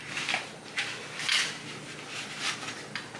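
Rustling and scuffing of hands working at the underarm pad on top of a crutch: a few short scrapes, the loudest a little before the middle.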